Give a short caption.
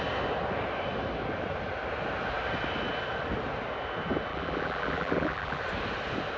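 Boeing 777 jet engines running with a steady, dense rushing noise and a faint high whine.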